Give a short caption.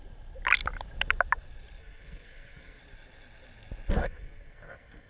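Underwater sound heard through a GoPro's waterproof housing: a muffled low rumble of water.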